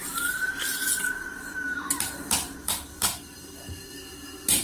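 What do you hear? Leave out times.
Metal spoon scraping and clinking against a stainless steel plate as a small child scoops up food. A soft scraping comes first.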